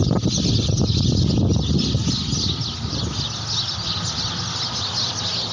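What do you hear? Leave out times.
Many small birds chirping together in a tree, a dense, continuous chorus.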